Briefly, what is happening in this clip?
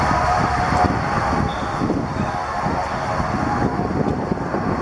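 Beechcraft King Air C90's twin PT6A turboprop engines running as the aircraft rolls out on the runway after landing.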